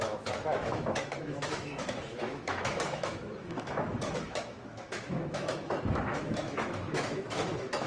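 Voices talking in the background over a quick run of sharp clicks and knocks: chess pieces being set down on the board and the chess clock being pressed during a fast blitz game.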